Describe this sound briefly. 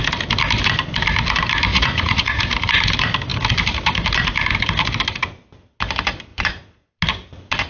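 Typing on a custom 60% mechanical keyboard with Zealios 67g tactile switches, an aluminium case and plate, and SA-profile keycaps.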